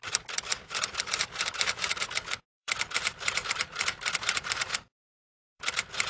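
Typewriter keys striking in quick runs of sharp clacks, three runs broken by short silent pauses, one about two and a half seconds in and one about five seconds in.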